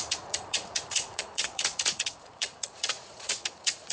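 Rapid, uneven clicking, about six sharp clicks a second.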